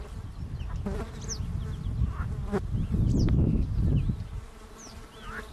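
Northern lapwing calling in flight: short, high, falling cries repeated about every second or so, the alarm calls of a bird disturbed from its meadow. Beneath them runs a steady low buzz, with a low rumble that swells about two and a half to three and a half seconds in.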